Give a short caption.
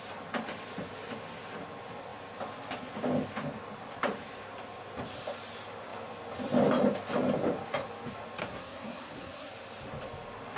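Canister vacuum cleaner running with a steady hiss as its floor nozzle is pushed back and forth over a rug and floor. Its run is broken by frequent short knocks and three louder bumps.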